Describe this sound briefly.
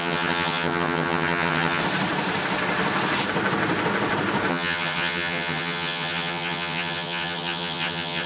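Bench belt sander running steadily while small pieces of ash are pressed against the moving belt, a rasping hiss that swells each time the wood meets the belt, several times over.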